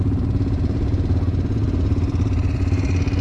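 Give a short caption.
ATV engines running while riding along a dirt trail, a steady close drone.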